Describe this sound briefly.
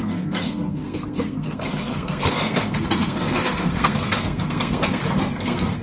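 Thick slime being pressed and kneaded by fingers: a dense run of small sticky clicks and pops over a low squelching.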